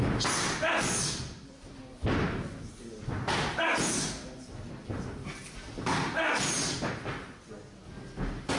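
Kicks and knee strikes landing on leather Thai kick pads: about five heavy slapping thuds, spaced one to three seconds apart, each with a short hall echo.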